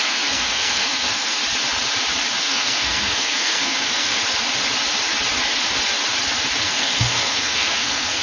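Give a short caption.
Steady hiss of food cooking in a pan, sizzling and steaming, with no break or change in level.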